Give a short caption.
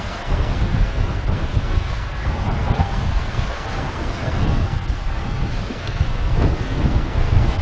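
Wind buffeting the microphone and water rushing past the hulls of an F18 racing catamaran sailing fast under spinnaker.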